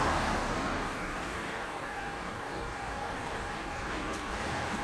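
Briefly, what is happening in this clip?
A car drives past.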